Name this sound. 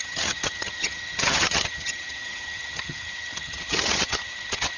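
cordless drill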